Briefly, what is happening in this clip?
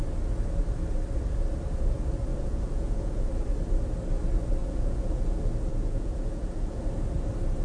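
Steady road noise inside a moving car's cabin: a low rumble of tyres and engine with a faint steady hum running through it.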